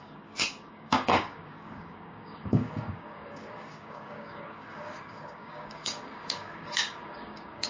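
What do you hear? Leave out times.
Folding pocket knives being handled, with a series of short, sharp metallic clicks and snaps from blades and locks opening and shutting.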